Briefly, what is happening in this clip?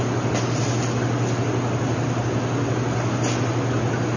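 Steady low hum over an even rushing noise.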